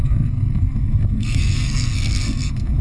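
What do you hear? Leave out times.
Steady low rumble of a small fishing boat at sea.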